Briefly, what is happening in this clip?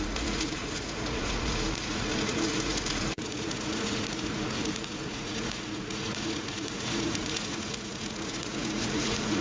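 MIG welder arc welding steel harvester-bar sections together.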